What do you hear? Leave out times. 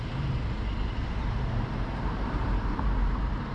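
City street traffic.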